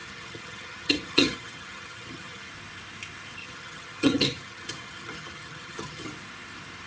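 Hands working over a bare-rooted orchid's roots, making a few sharp clicks and crackles: two close together about a second in, a louder cluster a little past the middle, and smaller ones after.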